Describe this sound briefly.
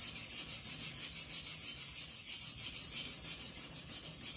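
Steel kitchen knife blade being rubbed back and forth on a wet sharpening stone.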